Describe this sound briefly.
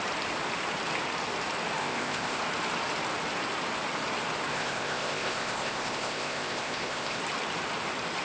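Heavy rain falling steadily on dense leafy vegetation.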